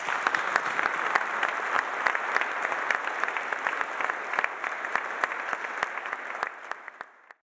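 Audience applauding: a dense clatter of many hands clapping that thins a little and then cuts off abruptly near the end.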